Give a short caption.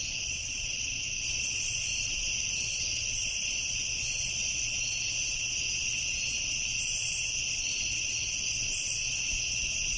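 Crickets and other insects trilling together in a steady night chorus: a continuous high-pitched shrilling in several layers.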